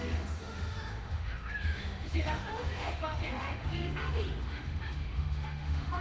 Beitou, Taipei City - Community party
Community party, Children playing in the park, Park next evening activities, Sony PCM D50 + Soundman OKM II
Beitou District, Taipei City, Taiwan, 2 September 2013